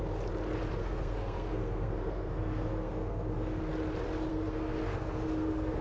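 Ship engines running with a steady drone and low hum, over wind noise on the microphone and water wash.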